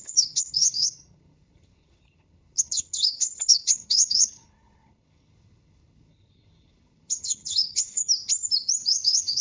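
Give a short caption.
Cinereous tit (glatik batu) singing.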